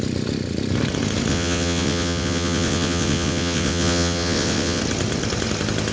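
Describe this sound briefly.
Small two-stroke brush cutter engines running at idle.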